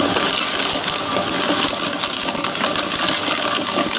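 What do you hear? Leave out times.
Electric mortar mixer running steadily, its paddles churning a wet, gritty sand-cement mix against the metal bowl. The result is a continuous scraping, grinding hiss over a steady motor whine.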